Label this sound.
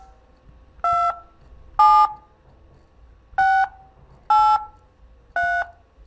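touch-tone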